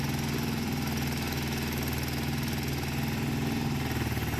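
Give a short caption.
Engine of a small self-contained movable backhoe running steadily while its hydraulic arm digs soil.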